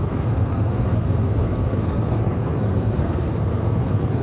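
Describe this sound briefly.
Motorcycle cruising steadily at highway speed: a constant low engine drone under steady wind and road noise.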